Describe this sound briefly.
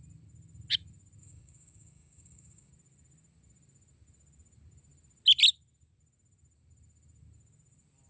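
Sooty-headed bulbul calling.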